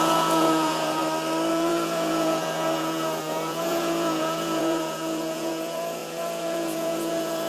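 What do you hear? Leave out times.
Victa 505 Pro petrol lawn mower engine running steadily while mowing.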